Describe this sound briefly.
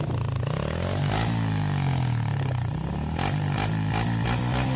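Honda XRM125 Fi's single-cylinder four-stroke engine breathing through an Organsport aftermarket power pipe with its silencer insert fitted, being revved while standing.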